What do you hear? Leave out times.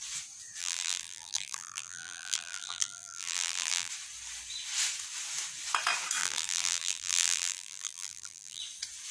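Close eating sounds: a cat chewing and licking food from a ceramic plate, with small wet clicks and taps against the plate.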